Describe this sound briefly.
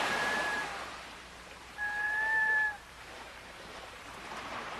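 Sea surf washing, swelling and easing off, with two high drawn-out gull cries.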